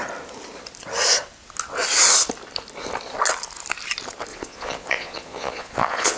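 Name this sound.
eating noodles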